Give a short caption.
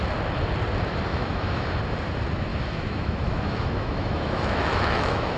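RS-25 liquid-hydrogen/liquid-oxygen rocket engine running at steady thrust during a long-duration hot-fire test.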